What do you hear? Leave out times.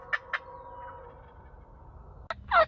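Turkey hen yelps scratched out on a pot-and-peg friction call, in runs of quick evenly spaced notes.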